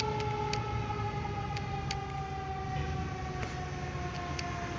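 Fire truck siren giving one long, slowly falling wail as it winds down, over the low rumble of the truck and traffic.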